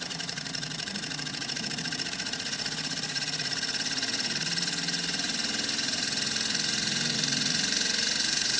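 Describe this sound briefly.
Small alpha-type Stirling hot-air engine model running steadily, heated by a spirit-lamp flame: a continuous mechanical running sound from its pistons and flywheel.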